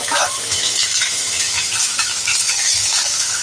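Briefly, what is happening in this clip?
Cut vegetable pieces tossed by hand in a stainless steel colander, a few soft clicks and rustles, over a faint steady sizzle of sesame frying in oil.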